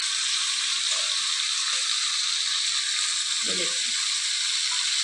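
Marinated fish fillets sizzling steadily as they shallow-fry in oil on a tawa griddle.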